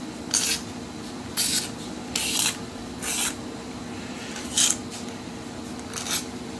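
A small hand tool scraping and trimming the edge of a plastic guitar pickguard, in a series of short, irregular strokes.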